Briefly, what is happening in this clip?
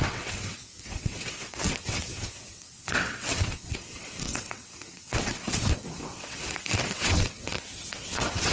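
Irregular rustles and soft knocks of shirt fabric and hands rubbing against a clip-on microphone as the back is pressed and gripped through the shirt.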